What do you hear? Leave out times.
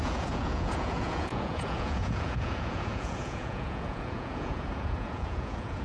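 City street traffic noise: a steady low rumble of vehicles.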